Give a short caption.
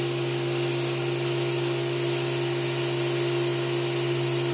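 Milltronics CNC mill running a chamfer bit on a metal carb spacer under flood coolant, a steady machine drone with a hiss of coolant spray.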